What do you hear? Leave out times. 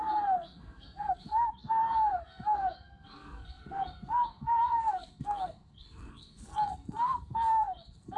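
A man imitating the cooing call of a spotted dove through a cupped hand: three phrases of short, falling coos, each phrase ending in a longer drawn-out note.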